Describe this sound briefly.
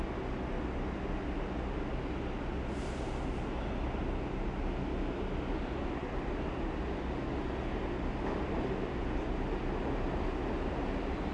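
Inside a New York City R62A subway car running on the line: a steady rumble of wheels and traction motors on the track, with a low hum underneath.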